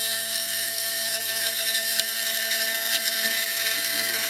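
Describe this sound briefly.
CNC mill spindle driving a small cutter through a Stone Hopea burl wood ring held on the rotary fourth axis: a steady high whine with several held tones and a dense hiss of cutting.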